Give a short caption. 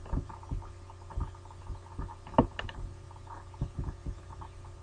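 About a dozen sharp, irregularly spaced clicks of a computer mouse as files are dragged between folders, over a steady low electrical hum.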